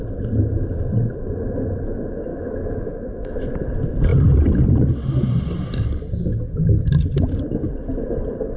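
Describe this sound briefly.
Scuba diver breathing underwater through a regulator.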